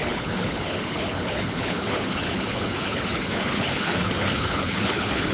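Lionel O gauge freight cars rolling along three-rail tubular steel track, a steady running noise of metal wheels on the rails with no breaks.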